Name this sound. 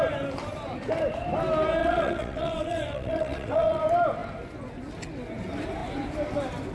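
crowd chanting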